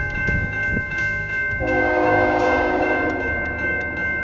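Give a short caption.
Level-crossing warning bell ringing while an approaching CN locomotive sounds its air horn.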